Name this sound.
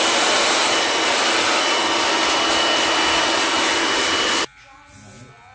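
hair dryer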